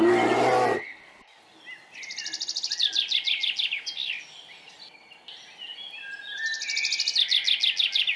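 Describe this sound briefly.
A run of animal-call clips.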